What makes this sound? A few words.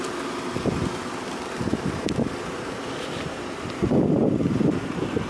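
wind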